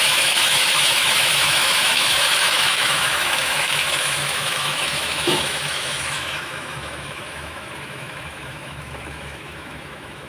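Spinach and beaten egg frying in a hot nonstick pan, sizzling and slowly dying down as the egg is poured in and cools the pan. A single sharp click about five and a half seconds in.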